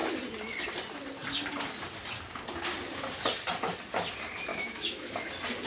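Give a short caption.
A flock of domestic pigeons cooing continuously.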